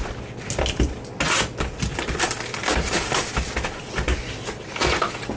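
A cellophane-wrapped cardboard hobby box of trading cards being unwrapped and opened by hand: irregular crinkling and tearing of plastic wrap with scattered sharp clicks, and a few louder rips about one and two and a half seconds in.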